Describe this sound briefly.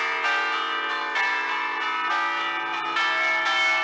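A five-bell Ambrosian peal in D, cast by Giorgio Pruneri in 1875, chimed by hand in a festive allegrezza. The clappers are pulled on short cords to strike the hanging bells in quick, overlapping strokes, heard close up in the belfry.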